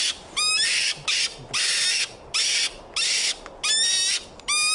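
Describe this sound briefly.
An animal's short rising squeals, repeated.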